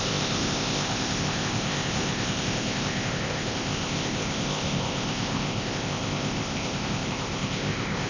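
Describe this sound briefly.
Trumpf laser cutting machine at work cutting sheet metal.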